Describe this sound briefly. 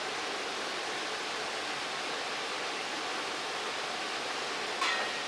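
Steady rushing noise of a commercial kitchen.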